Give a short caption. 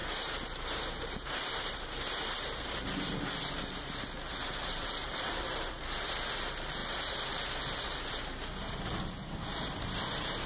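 Heavy rain falling on a car's roof and windows, heard from inside the cabin: a loud, steady hiss with a dense patter of drops striking the car.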